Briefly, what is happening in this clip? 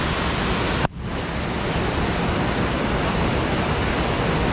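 Waterfall pouring steadily: a dense, even rush of falling water close to the microphone.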